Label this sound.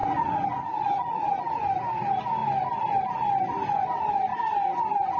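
siren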